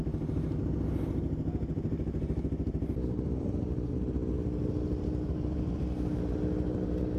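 Honda CBR300R's single-cylinder engine idling steadily, heard close up from the saddle. Its note shifts slightly about two and a half seconds in.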